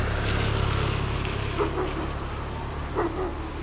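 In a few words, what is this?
slingshot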